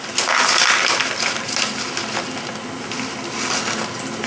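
MRE ration pouch crinkling as dried cranberries are shaken out of it into a tray compartment, loudest about half a second to a second in, then a few softer crinkles and small ticks.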